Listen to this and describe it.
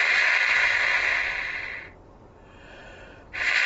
Soundscapes > Nature
WINDDsgn-Blue Snowball Microphone, CU Gusts, Acme Windmaster Nicholas Judy TDC
Wind gusts. Simulated using an Acme Windmaster.
acme-windmaster, gust, wind